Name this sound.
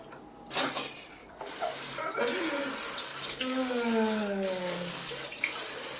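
water tap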